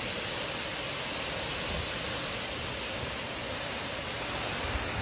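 Heavy downpour of rain, a steady dense hiss, in gusty wind that buffets the microphone with low rumbles about one and a half seconds in and again near the end.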